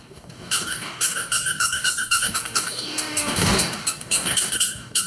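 Squeaky plush dog toy squeezed over and over, giving a quick run of short, high squeaks of steady pitch, with a few more squeaks later and a short burst of noise about three and a half seconds in.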